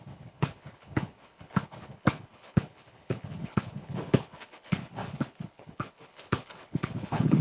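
Football being juggled on the feet: a dull thud each time the foot strikes the ball, in a steady rhythm of about two touches a second.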